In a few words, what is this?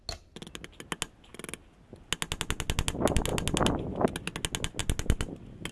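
hammer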